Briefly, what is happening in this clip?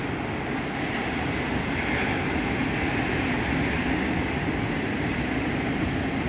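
Ocean surf breaking on a sandy beach.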